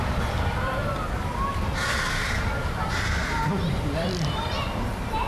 Nida, Lithuania - Playground near the lagoon
Recordist: Liviu Ispas. Recorded in a children's playground. Kids playing, birds, cars in the distance, two teenagers talking close by and someone laughing at the end. Recorded with ZOOM H2N Handy Recorder.